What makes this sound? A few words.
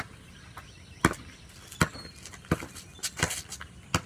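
basketball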